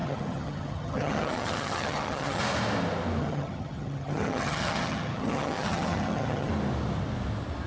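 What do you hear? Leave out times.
Audi RS6 C7's twin-turbo V8 through a Milltek straight-pipe exhaust, very loud, revving and accelerating hard several times. The pitch sweeps up and falls back again and again.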